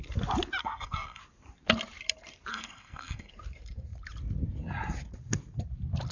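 Ice-fishing tip-up being lifted from its hole and its line pulled in by hand: soft handling noises with scattered clicks, the sharpest about one and a half seconds in. The tip-up has been tripped by a bite.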